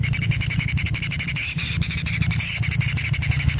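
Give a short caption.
Kingfisher nestlings in the nest giving a continuous fast, buzzy churring call.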